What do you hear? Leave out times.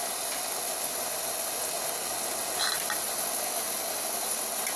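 Accucraft DSP&P 2-8-0 live-steam model locomotive standing in steam, hissing steadily.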